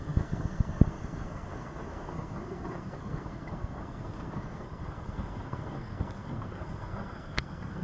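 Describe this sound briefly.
Two Shay geared steam locomotives rolling slowly past at close range, with a steady rumble of running gear and exhaust.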